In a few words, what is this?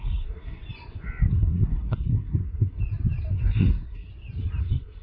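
birds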